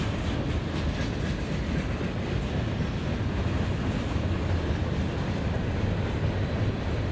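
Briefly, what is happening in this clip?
Freight cars of a long CSX mixed freight train rolling past close by, boxcars and centerbeam lumber flatcars, making a steady rumble and clatter of steel wheels on the rails.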